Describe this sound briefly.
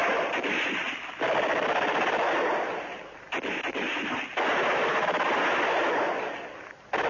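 Automatic gunfire in long, sustained bursts with short breaks between them.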